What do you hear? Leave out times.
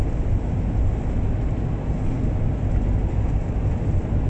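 Car driving at steady speed on an asphalt road, heard from inside the cabin: a constant low engine and tyre rumble, with a few light clicks.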